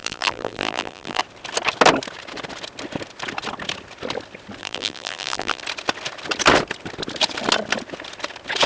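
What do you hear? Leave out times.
A PVC pipe drift sleeve is being worked onto a trike wheel by hand and with a tool. It makes irregular scraping, rubbing and clicking.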